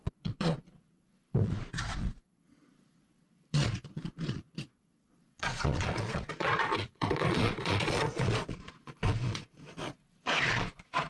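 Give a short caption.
Hard plastic parts of a cartridge display being handled: irregular clicks, knocks and scrapes as a plastic clip and cartridge are worked into the display's slot and the plastic frame is moved in its cardboard box. A few scattered clicks come first.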